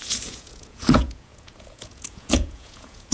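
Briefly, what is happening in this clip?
Green slime with an icy, slushy top and bingsu beads in a clear base, poked and kneaded by hand: irregular crackles, pops and crunches.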